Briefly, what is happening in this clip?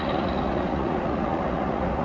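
Steady engine drone mixed with wind and water noise.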